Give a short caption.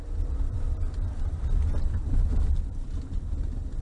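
Mercedes 4x4 driving through a flooded stretch of off-road track, heard from inside the cabin: a steady low rumble of engine, tyres and water.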